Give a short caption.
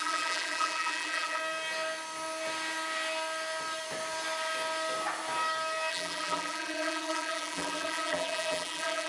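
Eight-spindle CNC router with rotary axes carving wooden spindles: a steady high whine of the spindle motors, several pitches held together, over the hiss of the bits cutting wood.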